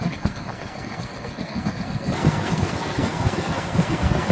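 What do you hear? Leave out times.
River water rushing and splashing through the channel of a homemade paddle wheel turning in the current.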